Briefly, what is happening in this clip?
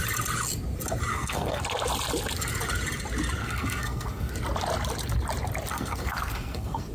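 Water lapping and splashing quietly against a fishing boat's hull.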